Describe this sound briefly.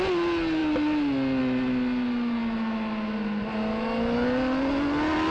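Racing superbike engine recorded onboard, running at high revs. The pitch drops and climbs again several times as it comes off and back onto the throttle.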